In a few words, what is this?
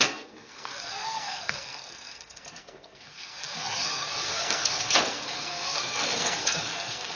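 electric motor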